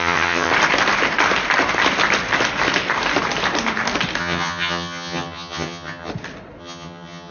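Audience applauding, the clapping dying away over the last few seconds into a few scattered claps.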